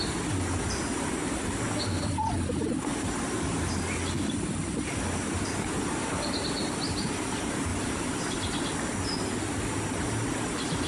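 Outdoor insect drone, a steady high hiss, with scattered short bird chirps every second or two and a brief soft knock about two and a half seconds in.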